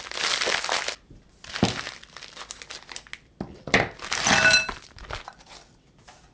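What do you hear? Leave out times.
Cooking preparation with no speech.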